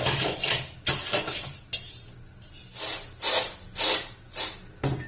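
Roasted peanuts scraped and crushed under a steel bowl in a steel pan, then tossed in the pan several times to winnow off their loosened skins, each toss a short rattle of nuts against the metal.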